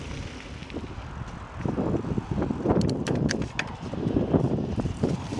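E-bike ridden over a rough gravel and grass track: an uneven low rumble and rattle, with wind buffeting the microphone and a quick run of sharp clicks about two and a half seconds in.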